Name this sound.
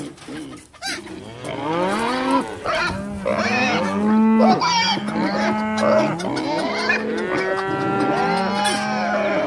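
cattle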